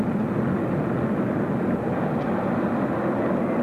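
Steady jet noise from a B-1B Lancer's four General Electric F101 turbofans as the bomber banks through a turn in flight.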